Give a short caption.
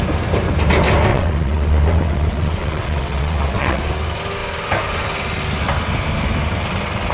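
Diesel engine of a crawler dozer running steadily as it pushes brush, with scattered cracks and snaps of breaking wood.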